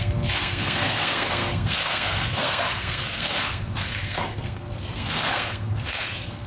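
Plastic packaging and a plastic carrier bag crinkling and rustling in irregular bursts as items are handled and rummaged through.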